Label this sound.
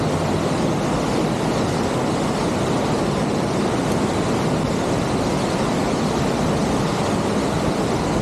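stream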